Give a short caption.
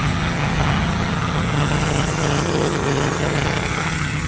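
A go-kart's 440cc single-cylinder engine idling.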